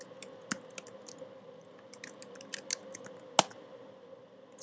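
Typing on a computer keyboard: a quick run of faint key clicks, with one louder keystroke about three and a half seconds in.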